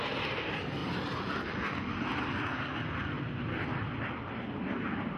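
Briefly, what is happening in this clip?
F/A-18 Hornet fighter's twin jet engines in low passes, a loud continuous jet roar with a hissing whine on top.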